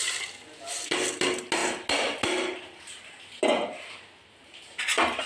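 Metal vessel knocking and clinking against the rim of a pressure cooker as drained rice flakes are tipped in: a quick run of sharp metallic knocks with a short ring, then two louder single knocks.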